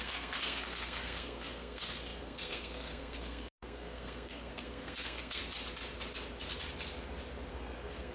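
Paper receipts crinkling and rustling in a run of short crackles as hands press and smooth them onto a sticky, honey-coated bare chest, over a steady low hum. The sound drops out for an instant near the middle.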